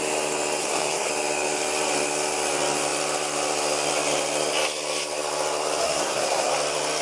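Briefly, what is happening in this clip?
Small engine of a remote-controlled lawn mower running steadily under load while it mows tall grass.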